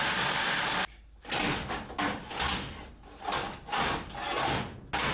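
Cordless power tool cutting through the steel crash bar inside a car door, then stopping abruptly about a second in. Several sharp metal knocks and clanks follow as the cut crash bar is worked loose.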